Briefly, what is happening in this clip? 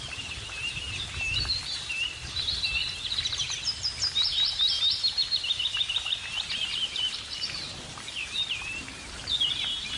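Songbirds singing: many quick chirps and short rapid trills, several voices overlapping, over a low steady rumble.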